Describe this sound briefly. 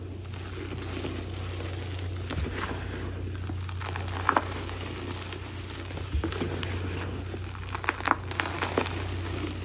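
Hands squeezing and crumbling soft, gritty reformed gym chalk into powder: a continuous soft crunching and crackling of breaking chalk and squished powder, dotted with sharp little clicks and snaps.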